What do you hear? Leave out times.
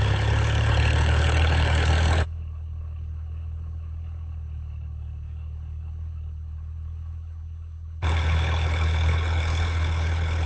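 Massey Ferguson 7250 tractor's three-cylinder diesel engine running steadily under load as it pulls a reversible mouldboard plough through stubble.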